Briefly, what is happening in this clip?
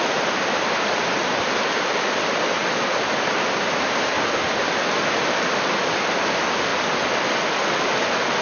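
River rapids rushing steadily: a continuous, even noise of churning whitewater.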